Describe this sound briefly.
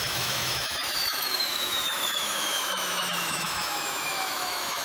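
Pratt & Whitney Canada PT6A-28 turboprop engine running with a high, steady turbine whine.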